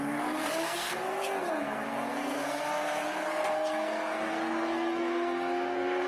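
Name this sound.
race car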